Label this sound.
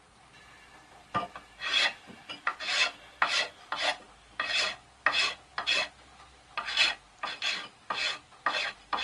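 scraping blade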